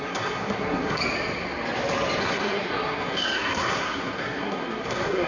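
Badminton rally in a large sports hall: sharp racket hits on the shuttlecock, the loudest pair about three and a half seconds in, with brief squeaks of shoes on the court floor and echo from the hall.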